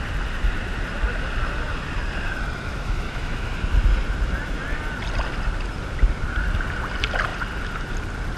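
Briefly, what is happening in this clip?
Seawater sloshing around a GoPro held at the surface in small waves, with a few short splashes.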